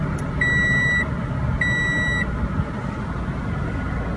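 2016 Scion iM's 1.8-litre four-cylinder engine idling at about 1,000 rpm just after start-up, heard from inside the cabin. A dashboard warning chime beeps twice in the first half, each beep about half a second long, and then stops.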